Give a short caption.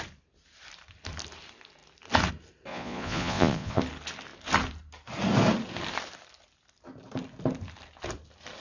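Hands squeezing and pressing a large mass of sticky slime packed with foam beads and small clay pieces, crunching and crackling in uneven bursts with brief pauses between squeezes.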